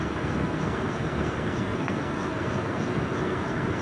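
An insect chirping in an even rhythm, about five short high chirps a second, over a steady outdoor hiss. About two seconds in there is a single light click of chopsticks against a stainless steel dish.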